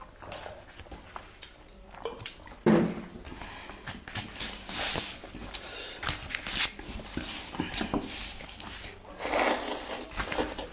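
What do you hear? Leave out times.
Two people eating noodles with forks from foil plates: chewing and slurping, with scattered small clicks and scrapes of forks on the foil.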